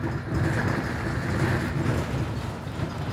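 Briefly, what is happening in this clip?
Mercedes-Benz Citaro O530G articulated city bus heard from inside, a steady low rumble of engine and running gear.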